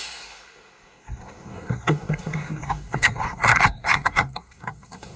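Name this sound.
rifle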